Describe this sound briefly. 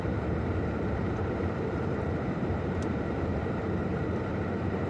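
Steady engine and tyre noise heard from inside a car's cabin while driving on a snow-covered road, an even low rumble that does not change.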